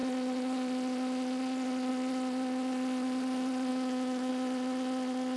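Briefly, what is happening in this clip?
Homemade Chinese-design valveless pulse jet engine running steadily on propane: a loud, continuous drone held at one pitch, with a row of overtones above it.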